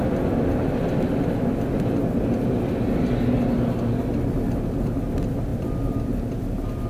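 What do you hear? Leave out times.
Car interior noise while driving.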